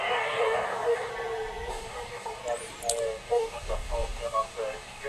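Aviation radio traffic between a pilot and the control tower: faint, thin-sounding voices on a narrow-band radio channel.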